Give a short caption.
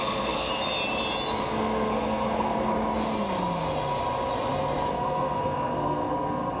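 A PKP Intercity ED250 Pendolino electric train running into a station and slowing.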